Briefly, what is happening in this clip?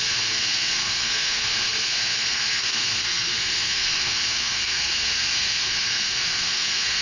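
Bathtub mixer tap running a thin, steady stream of water into a partly filled tub: a constant splashing hiss that never changes.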